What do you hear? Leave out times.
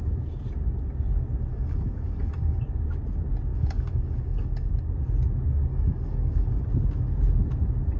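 A car driving at low speed, heard from inside the cabin: a steady low rumble of engine and road noise.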